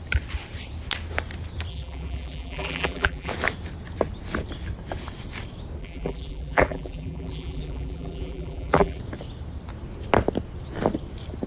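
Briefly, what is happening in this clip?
Stones being picked up and set against one another: irregular sharp clacks of rock knocking on rock, a handful of them louder than the rest.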